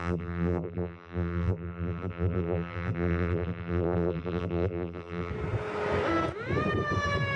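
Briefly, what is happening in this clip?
Fire truck siren coming closer.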